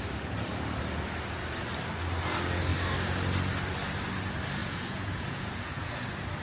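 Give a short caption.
Road traffic on a city street: a steady rumble of vehicle engines.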